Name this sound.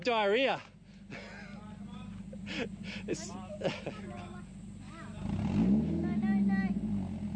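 truck engine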